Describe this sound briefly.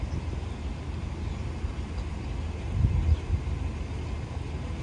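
Steady low outdoor rumble of background traffic and air.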